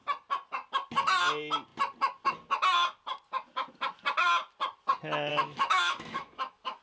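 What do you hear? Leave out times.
Chicken hens clucking noisily in a coop: a dense run of quick, repeated clucks with no break.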